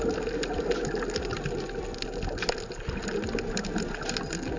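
Underwater sound over a coral reef as heard on a submerged camera: a muffled, steady rush of water with many sharp clicks and crackles scattered throughout.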